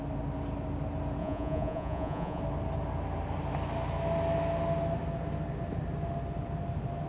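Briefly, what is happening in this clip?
Semi truck running at freeway speed, heard from inside the cab: steady engine and road rumble with a whine that slowly rises in pitch.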